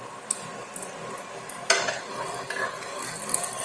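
Beef burger patties sizzling on a metal griddle tray, with a knife scraping against the tray and one sharp clink about two seconds in.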